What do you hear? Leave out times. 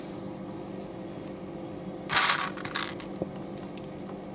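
Small plastic LEGO bricks clicking and clattering as they are handled in a loose pile, in scattered bursts of clicks, over a steady low hum.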